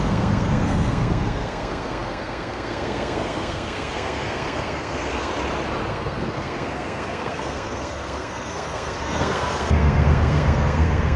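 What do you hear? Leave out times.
Slow-moving road traffic with engines running.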